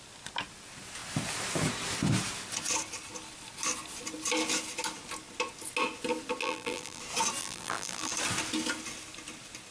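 Hands gripping and twisting a toilet's flush-valve canister inside the tank to unscrew it, with scattered sharp clicks and knocks of plastic parts against each other and the tank, thickest from about four and a half seconds in. The valve is stiff and hard to turn, the sign of corrosion at its base.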